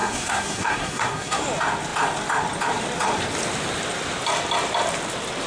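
Marines' boots marching in step on a concrete quay, sharp even footfalls about three a second, stopping about three seconds in, with a few more steps near the end.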